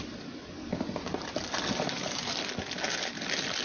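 Plastic bag around a cable crinkling and rustling as it is handled and lifted out of a cardboard box compartment, with a short knock right at the start.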